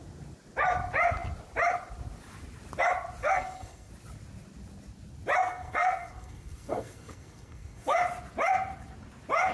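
Pomeranian barking: about a dozen short, sharp, high-pitched barks, mostly in quick pairs, with pauses between the pairs.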